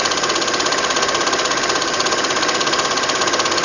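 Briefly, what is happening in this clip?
Film projector running: a steady mechanical whirr and clatter with a constant whine.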